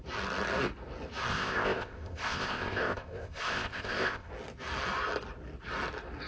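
Cornstarch chunks crunching as they are chewed, about one crunch a second.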